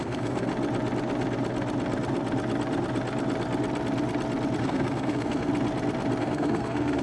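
Sewing machine running at a steady high speed, its needle stitching fast and evenly through layered cloth as a star is sewn onto a flag.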